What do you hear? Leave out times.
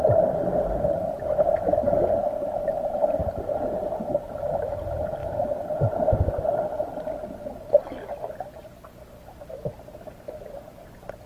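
Muffled underwater sound picked up by a camera held under the sea: a steady hum with low bumps and knocks from water movement.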